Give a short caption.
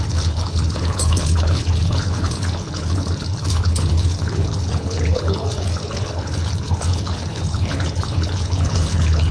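Thick curry simmering in a pan, bubbling softly over a steady low hum, with occasional small clicks and plops as fried cauliflower koftas are set into it.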